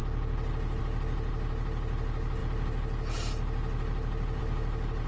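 Dodge Ram's 12-valve Cummins 5.9-litre inline-six diesel idling steadily and smoothly, heard from inside the cab, with the alternator charging. A short hiss about three seconds in.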